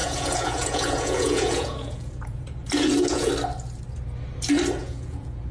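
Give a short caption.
Toilet flushing.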